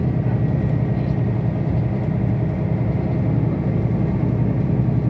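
Steady low rumble of an airport apron shuttle bus driving, its engine and running gear heard from inside the cabin.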